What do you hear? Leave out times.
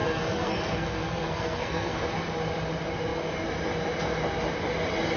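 Container freight train's loaded flat wagons running past: a steady rumble of wheels on the rails with clickety-clack over the rail joints.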